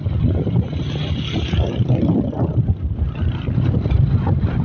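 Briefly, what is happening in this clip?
A moving vehicle's engine and road noise, with wind buffeting the microphone.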